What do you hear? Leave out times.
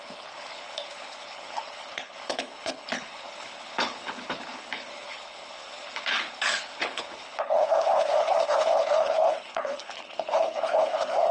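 Pork neck steaks and onions sizzling in an enamelled cast-iron pot.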